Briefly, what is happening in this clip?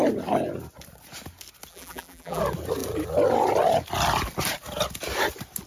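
Adult male Cane Corso growling and snarling in four or five loud, rough bursts.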